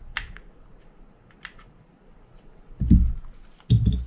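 Light metallic clicks of a small screwdriver on the screws of a Penn Spinfisher 750SSM spinning reel as they are snugged down, then two dull knocks about three and four seconds in as the reel body is handled on the bench.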